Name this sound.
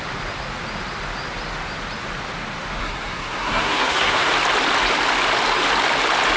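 stream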